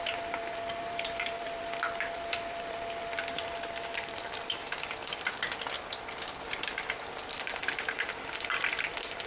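Batter-coated Nenthiram banana slices sizzling and crackling in hot oil in a frying pan, the crackles growing denser about three-quarters of the way through.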